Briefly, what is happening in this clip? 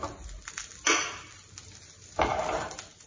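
Metal spoon scraping and clinking against a frying pan and a bowl as cooked semolina porridge (upma) is scooped from the pan into the bowl. There are several sharp clinks.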